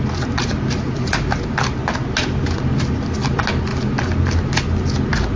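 A tarot deck being shuffled by hand, overhand style, with cards sliding and slapping together in soft, irregular clicks about four times a second.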